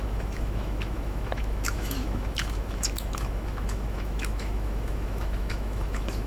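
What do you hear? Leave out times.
Close-up chewing and biting of food.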